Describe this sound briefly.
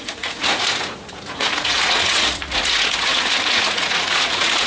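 Stiff gele (head-tie) fabric rustling and crinkling close up as it is wrapped round the head and its ends are pulled together for tying, in a loud continuous rustle that eases off briefly a few times.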